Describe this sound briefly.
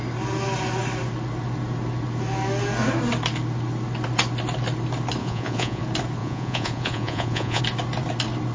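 Computer keyboard being typed on, irregular keystroke clicks over a steady low hum.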